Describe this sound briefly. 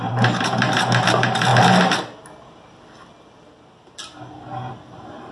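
Domestic electric sewing machine stitching in six short runs.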